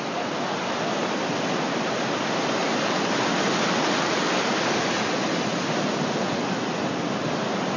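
Surf breaking and washing through the shallows, a steady rushing hiss that swells a little around the middle.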